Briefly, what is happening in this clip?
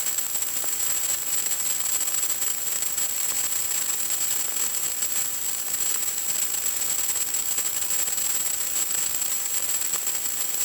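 Steady static hiss with a thin, constant high whine, the audio channel of an analog FPV video receiver carrying no real sound from the plane.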